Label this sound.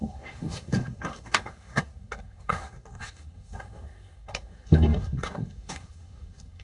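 pouring water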